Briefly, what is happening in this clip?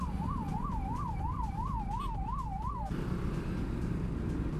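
Ambulance siren making a fast up-and-down wail.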